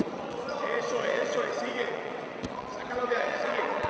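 Voices calling out across a sports hall, with a sharp knock just after the start and another about two and a half seconds in.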